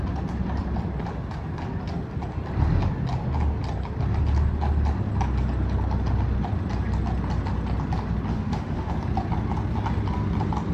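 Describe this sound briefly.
Horse hooves clip-clopping at a walk on cobblestones as a horse-drawn carriage passes.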